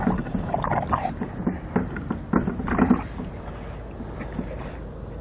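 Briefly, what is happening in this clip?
Bulldog growling and snorting in several rough bursts.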